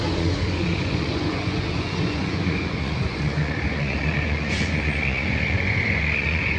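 A steady high-pitched animal chorus that sets in about half a second in and grows a little stronger, over a steady low rumble.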